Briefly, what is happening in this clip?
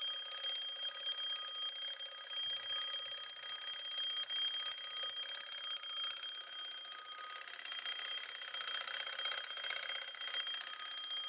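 1920s Junghans mechanical alarm clock ringing: its hammer strikes rapidly and continuously on the single domed metal bell on top, giving a steady, unbroken ring.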